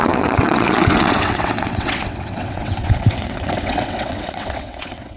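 Small skateboard's wheels rolling over rough asphalt, a steady rumble that fades as the board rolls away, with a few low knocks along the way.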